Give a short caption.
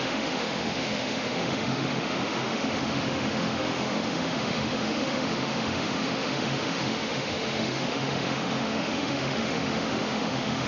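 Several quarter midget race cars' small single-cylinder engines running together at racing speed, a steady dense buzzing drone with no break.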